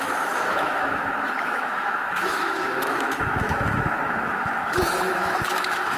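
Pool water splashing and sloshing steadily around a child swimming breaststroke, with a few light slaps of water.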